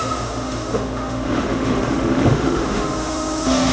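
Steady electrical hum of an LED facial light panel running with its cooling fan.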